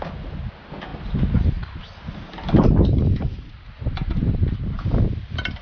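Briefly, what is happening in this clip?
Wind buffeting the microphone.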